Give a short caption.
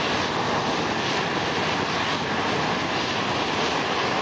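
Steady, unbroken roar of a burning well blowout jetting up from a wellhead, mixed with the hiss of high-pressure fire hoses spraying water.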